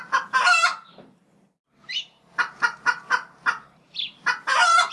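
Domestic fowl calling in two runs: a few short, evenly spaced clucks, each run ending in a longer, louder call, with a fainter higher chirp between them.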